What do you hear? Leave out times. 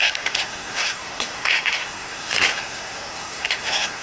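Light handling noise.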